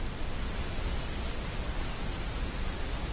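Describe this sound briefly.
Loud, steady hiss of static from the nest camera's microphone.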